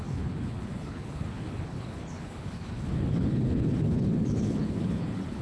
中興公園, 信義區 Taipei City - Thunder sound
in the Park, Thunder sound
Zoom H2n MS+XY